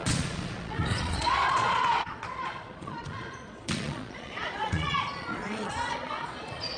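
A volleyball being struck during rallies in a large gym: a few sharp, separate smacks of the ball, mixed with players' and spectators' shouts.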